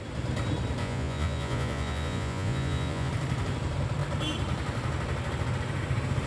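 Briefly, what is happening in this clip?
Road traffic: motor vehicles running past on the road, with vehicle horns tooting.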